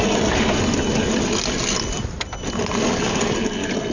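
1/10-scale RC rock crawler's electric motor and drivetrain whirring as it crawls over rock, with a few sharp clicks about halfway through.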